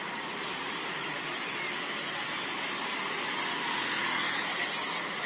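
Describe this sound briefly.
Street traffic.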